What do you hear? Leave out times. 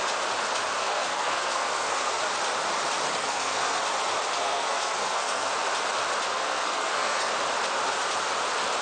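Loud, steady rush of water from a FlowRider artificial surf wave: a sheet of pumped water streaming continuously up the padded wave surface, with no break or change.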